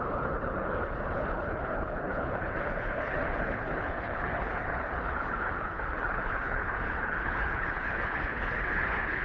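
Storm wind blowing at gale force: a loud, continuous rush of noise with no letup.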